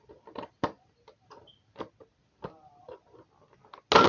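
Irregular small clicks and taps of plastic toy pieces and packaging being handled, with a brief louder rustle about three and a half seconds in.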